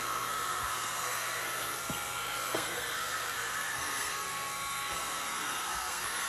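Electric hair clippers running with a steady buzz as they are pushed across a man's scalp, cutting his close-cropped hair.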